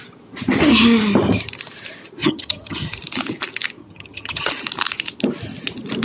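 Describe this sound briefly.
Foil Pokémon booster pack wrapper crinkling and crackling in short bursts as hands grip and pull at it, trying to tear it open.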